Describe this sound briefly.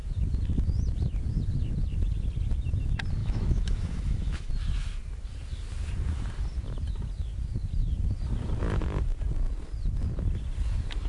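Wind buffeting the microphone in a loud, low, uneven rumble, with faint high bird chirps over it.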